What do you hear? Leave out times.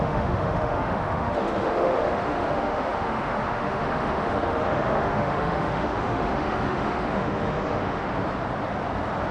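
Motorway traffic of lorries and cars passing, a continuous rush of tyre and engine noise that swells and fades as each heavy truck goes by.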